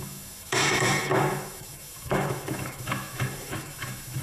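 Screwdriver clicking and tapping on the screws of a plastic AM4 retention bracket as it is unscrewed from the motherboard: one sharper knock about half a second in, then a run of small, light ticks.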